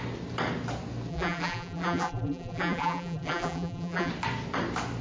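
Table tennis rally: the ball clicking back and forth off the rubber paddles and bouncing on the JOOLA table top, about fourteen sharp pocks in a quick, uneven rhythm.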